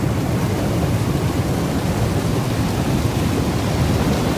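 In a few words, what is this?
waterfall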